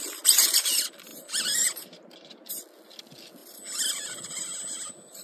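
RC rock crawler's electric drivetrain whining in four or five short high-pitched bursts as it is throttled up a steep rock face.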